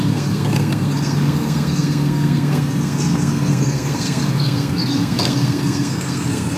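Outdoor ambience: a low steady rumble, with small birds chirping now and then and a few light clicks as plastic eggs are handled.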